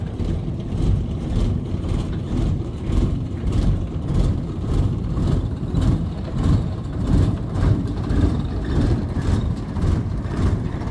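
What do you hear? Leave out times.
Homemade truck's engine running, its pitch rising and falling.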